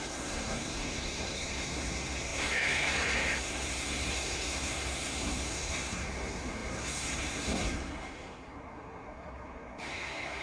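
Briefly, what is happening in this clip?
JR 201 series electric train heard from inside a motor car.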